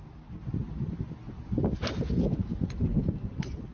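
Rustling and wind noise on a clip-on microphone as a golfer makes slow practice swings, with a short click about two seconds in and another near the end.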